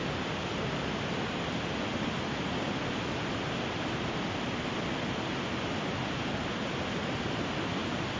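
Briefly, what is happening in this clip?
Water rushing over a series of low, stepped river cascades: a steady, even rush that does not change.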